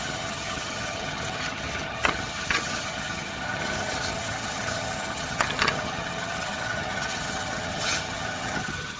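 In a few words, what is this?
wood lathe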